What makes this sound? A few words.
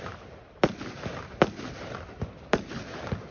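firework battery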